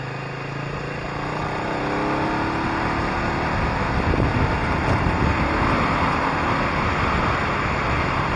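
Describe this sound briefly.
Motorcycle riding through traffic.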